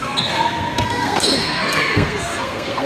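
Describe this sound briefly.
A basketball being dribbled on a hardwood gym floor, with repeated thumps and short high sneaker squeaks over the steady chatter of a crowd, echoing in the gym.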